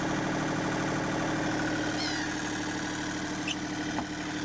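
Sailing yacht's engine running steadily as the boat motors away from its berth. A brief high falling chirp sounds about two seconds in.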